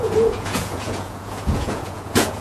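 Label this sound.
pigeon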